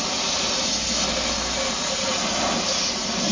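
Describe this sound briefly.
Pressure-washer jet spraying water onto a car's windshield.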